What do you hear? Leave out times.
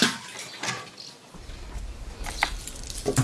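Food-preparation sounds.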